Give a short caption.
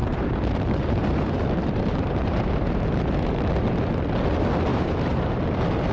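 Freefall wind buffeting a skydiver's camera microphone: a loud, steady, deep rush of wind noise with no letup.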